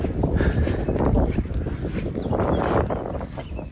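A hiker walking on a wet, muddy mountain trail: uneven footsteps with rumbling noise on the microphone, which fades near the end.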